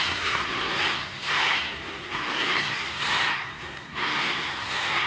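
Dry in-shell peanuts being scooped from a pile with a metal pan and poured into a jute sack, a rattling rustle that comes in repeated scoops about once a second.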